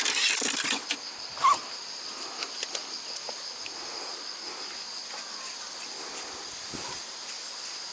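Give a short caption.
Insects chirring steadily in an even high drone.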